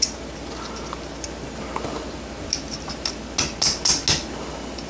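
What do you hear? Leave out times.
Small sharp clicks and taps of a precision flathead screwdriver working against a fishing reel's side plate as it pries out the bearing's retaining clip.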